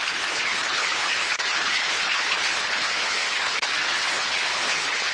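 Studio audience applause, a dense and steady clapping with a brief break near the middle, as if edited.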